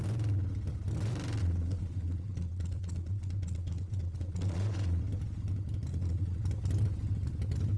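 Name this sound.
engine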